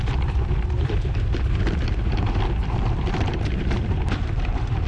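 Wind buffeting an action camera's microphone as a loud, steady low rumble, with small clicks from bicycle tyres rolling over a gravel dirt track.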